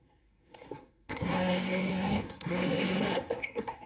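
Electric desoldering gun's vacuum pump running twice, each a steady hum of about a second that spins up and winds down, sucking old solder off circuit-board pads.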